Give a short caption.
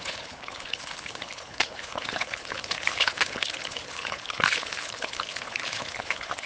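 Whole fish deep-frying in hot oil in a wok: a dense, steady sizzle.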